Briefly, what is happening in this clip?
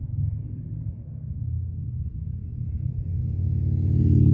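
Harley-Davidson Sportster 883 Iron's V-twin, fitted with a Supertrapp 2-into-1 SuperMeg exhaust, riding by.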